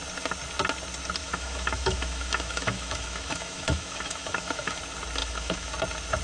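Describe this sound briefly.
Japanese raccoon dog (hondo tanuki) foraging in dry leaf litter: scattered small clicks and rustles, with three louder short scuffles early on, over a steady background hiss.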